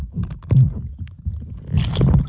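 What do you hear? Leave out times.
Muffled, choppy rumbling and sloshing of pool water heard through a camera microphone held underwater, with scattered clicks.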